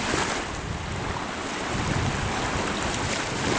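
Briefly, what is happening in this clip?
Strong wind buffeting the microphone over choppy lake water.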